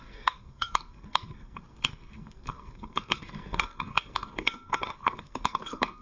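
Gold-coloured metal spoon stirring lotus root powder and cold water in a glass mug, clinking against the glass many times in an irregular run as the powder is mixed into a smooth slurry.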